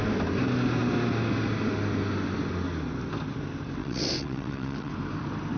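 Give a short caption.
Motorcycle engine running as the bike slows and rolls in among parked bikes, with wind and road noise.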